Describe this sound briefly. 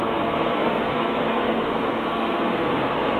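Steady machinery noise of an aluminium continuous casting and rolling line running, with a constant hum of several steady tones over an even noise.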